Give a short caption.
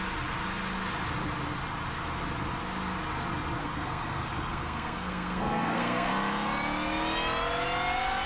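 Cabin of a Tesla Model Y at speed: steady road and tyre noise.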